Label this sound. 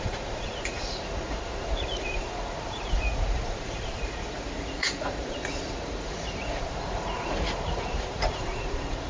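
hammer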